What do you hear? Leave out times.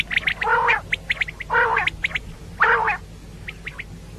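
Caged quails calling over and over.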